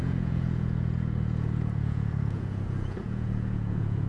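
Suzuki Gixxer 150 Fi's single-cylinder engine running with a steady note while the motorcycle is ridden, over road and wind noise.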